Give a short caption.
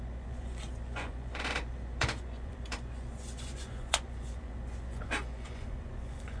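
Steady low electrical hum with scattered faint clicks.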